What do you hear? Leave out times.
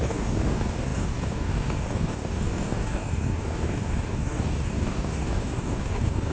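Wind rushing over the microphone of a moving open vehicle, over the steady drone of its engine with a faint whine.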